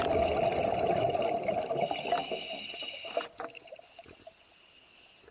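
Scuba diver's exhaled air bubbling from the regulator, heard underwater: a dense gurgling burble that stops about three seconds in, leaving only a faint hiss.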